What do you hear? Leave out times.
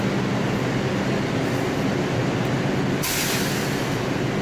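A New York City Subway 2 train (R142 car) stands in the station with its onboard equipment humming steadily.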